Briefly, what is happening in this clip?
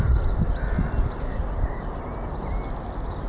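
Small birds chirping repeatedly in short high notes over a low, gusty rumble.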